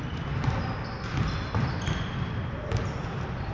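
A basketball bouncing on a hardwood gym floor during play, with sneakers squeaking now and then.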